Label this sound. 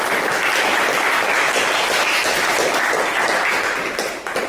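applause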